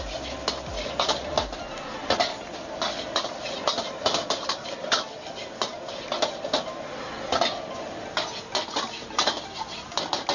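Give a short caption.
Metal ladle scraping and clanking against a wok in quick, irregular strokes while rice and egg sizzle in the hot oil.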